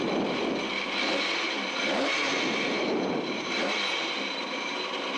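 Mk2 Ford Escort rally car's engine running loudly with the car stationary, its revs rising and falling a few times, heard from inside the cabin.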